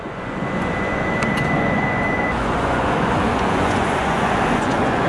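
Steady rush of road traffic, fading in over the first second, with a thin high steady tone for about the first two and a half seconds.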